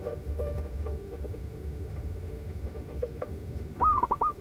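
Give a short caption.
Zebra dove (perkutut) cooing.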